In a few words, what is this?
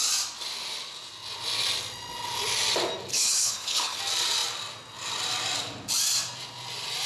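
RC truck motor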